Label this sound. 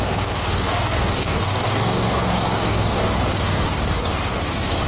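lawn mower engine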